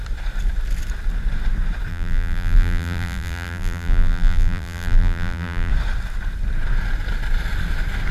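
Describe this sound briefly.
Salomon Q90 all-mountain skis sliding and carving down firm, groomed snow: a continuous scraping hiss that swells and eases, over a low rush of wind on the microphone.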